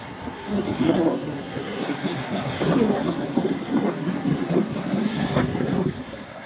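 MAN truck with its 480 hp diesel engine driving slowly on a gravel track, engine running with tyres rolling over gravel, in uneven rumbling surges.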